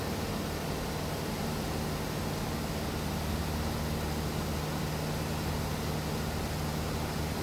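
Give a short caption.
Cessna 150 heard from inside the cabin in flight: the four-cylinder Continental O-200 piston engine and propeller drone steadily, a low engine hum under a broad rushing noise.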